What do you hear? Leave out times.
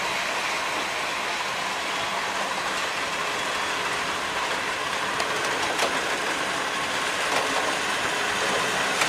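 Freight train of open-top coal wagons rolling past.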